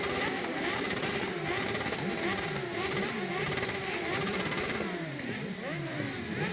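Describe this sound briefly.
Several sport motorcycle engines revving hard over and over, their pitch climbing and dropping in overlapping swells.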